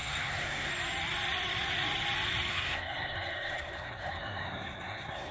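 Small electric gear motors of a toy RC excavator whirring as its boom and bucket lift, with a sharp change about two and a half seconds in, after which a fainter steady whine continues.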